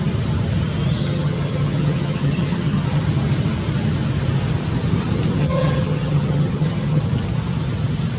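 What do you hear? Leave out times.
Steady low rumble of road traffic.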